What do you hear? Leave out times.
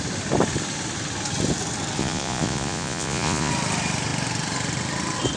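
Street traffic noise, with small motorcycle engines running close by and pulling away.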